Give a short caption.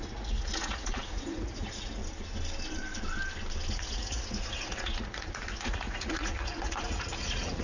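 Refined cooking oil pouring in a steady thin stream from a plastic pouch into a steel kadhai, trickling and splashing into the oil already in the pan. Occasional crackles of the plastic pouch in the hand.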